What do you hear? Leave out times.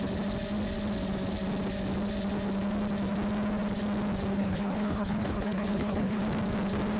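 Brushless motors and propellers of a 250-size FPV quadcopter, heard loud and close from its onboard camera: a steady drone with a strong low hum that shifts slightly in pitch as the throttle changes. The motors are old, which the pilot blames for the poor sound.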